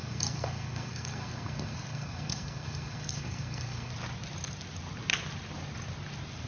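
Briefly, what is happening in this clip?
A horse trotting on soft arena dirt, its hoofbeats faint, over a steady low hum.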